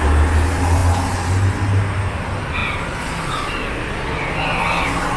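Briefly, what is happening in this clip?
Street traffic ambience.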